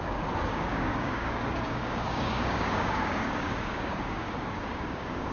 Soundscapes > Urban
newcastle quayside walk
Recording of a stroll down the quayside area of Newcastle-Upon-Tyne. 2019. Recorded on a Zoom H2n.
ambience, cars, city, footsteps, lighttraffic, newcastle, summer, uk, voices